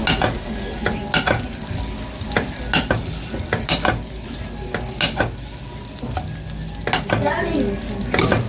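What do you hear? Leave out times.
A slotted metal spatula chops and scrapes through butter against a nonstick frying pan.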